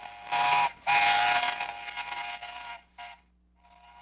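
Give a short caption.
Steam whistle of a small narrow-gauge steam locomotive blowing several blasts, long and short, sounding several notes at once over a rush of steam.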